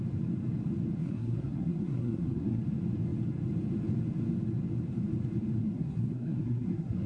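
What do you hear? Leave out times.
Steady low roar inside the cabin of a Boeing 777-200 airliner in flight: jet engine and airflow noise heard through the fuselage, even and unchanging throughout.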